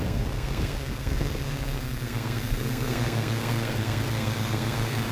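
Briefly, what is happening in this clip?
Yuneec Typhoon G camera drone in flight, its propellers and motors picked up by the onboard camera as a loud, steady hum with wind buffeting the microphone.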